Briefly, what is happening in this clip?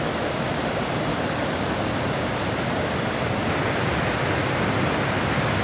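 Steady rushing of a wide, muddy river in flood, its fast current producing a continuous noise of water.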